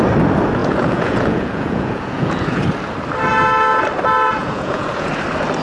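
A vehicle horn honks twice, a longer toot and then a short one, over steady traffic and wind noise on the microphone.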